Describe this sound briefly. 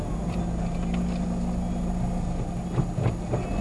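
Vehicle engine running with a low, steady hum, heard from inside the cabin as the vehicle rolls slowly over grass.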